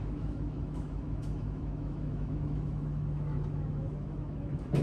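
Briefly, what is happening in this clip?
Steady low mechanical hum of a ferry's onboard machinery and ventilation at its boarding entrance.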